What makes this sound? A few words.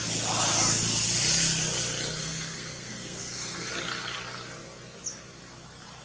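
vehicle engine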